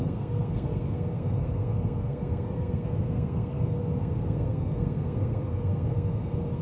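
Jet airliner cabin noise at a window seat in flight: a steady low roar of the engines and airflow, with a constant hum running through it.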